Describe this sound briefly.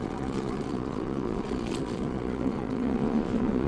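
Seoul Metro Line 5 subway train running, heard from inside the car.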